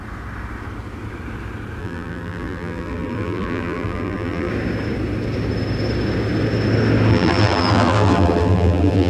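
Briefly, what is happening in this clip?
A vehicle passing on a street.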